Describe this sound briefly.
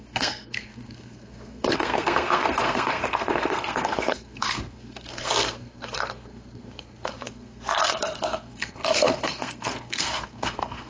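Clicks of a plastic shaker bottle and scoop.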